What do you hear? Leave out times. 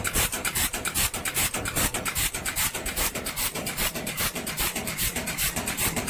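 Aerosol tin can dome and cone making line running.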